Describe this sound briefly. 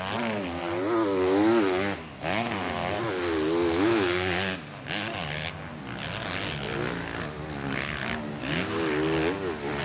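Several MX2 250cc motocross bike engines revving hard and easing off as the bikes ride through the jumps. The pitch rises and falls over and over, the throttle snaps shut a number of times, and the engines of several bikes overlap.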